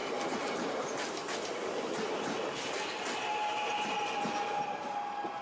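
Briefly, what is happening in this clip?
Electric multiple unit passing close by, its wheels clicking over rail joints and points.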